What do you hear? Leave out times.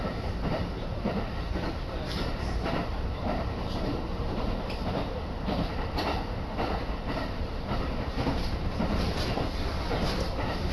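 Kintetsu Tenri Line train running, heard from inside the carriage: a steady low rumble with a continuous clatter of wheels over the rail joints.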